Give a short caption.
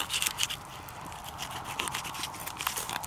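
Knife blade cutting lengthwise along a small perch's backbone on a stone.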